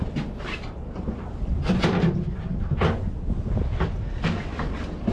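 Irregular knocks and clunks of gear and feet against a fibreglass boat's deck and gunwale while a hooked squid is brought to a landing net, the loudest about two and three seconds in, over a steady low rumble of wind and sea.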